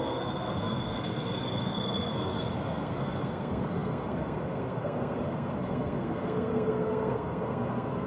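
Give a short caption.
Double-stack intermodal container train rolling past: a steady rumble of wheels on rail.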